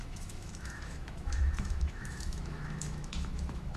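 Steel spoon pressing and spreading a sticky peanut-and-jaggery candy mixture across a greased steel plate: scattered faint clicks and taps of the spoon on the nuts and plate, over a low rumble.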